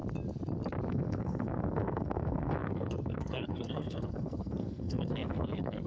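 Wind rumbling steadily on the microphone, with background voices and a few light clinks of a metal spoon against a pot.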